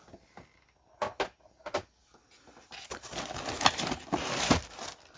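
A few light clicks as a hard plastic graded comic slab is handled and set down, then, about three seconds in, continuous crinkling and rustling as packaging is handled to get at the next slab.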